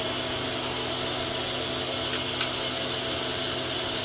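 Steady machinery hum with a broad hiss and a low, even drone, with one faint click about two and a half seconds in.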